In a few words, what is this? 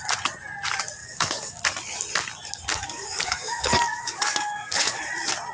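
rooster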